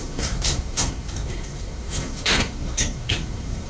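Snow crab shell being cracked and pulled apart by hand: a run of short, sharp cracks and snaps, the loudest about two and a half seconds in.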